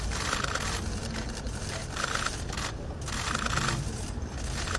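Many press cameras firing their shutters in rapid bursts, a dense clatter of clicks with brief lulls about one and three seconds in.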